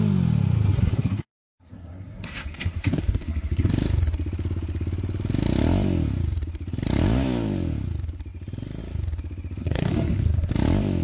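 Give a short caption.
Bajaj Dominar 400's single-cylinder engine revved through aftermarket slip-on exhausts, each throttle blip rising and falling in pitch. One rev through a chrome exhaust.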